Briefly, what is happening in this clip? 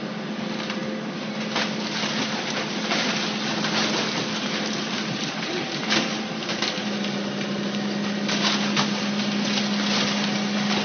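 Demolition of a wooden house: a machine engine runs with a steady hum while wood cracks and crunches.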